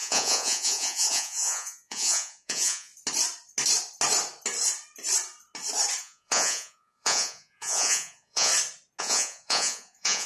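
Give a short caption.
Steel spoon scraping roasted besan (gram flour) out of a steel kadhai into a steel plate, metal scraping on metal.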